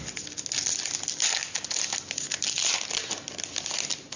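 Trading-card pack wrapper crinkling and tearing as it is opened and handled: a dense run of sharp, high crackles that thins out near the end.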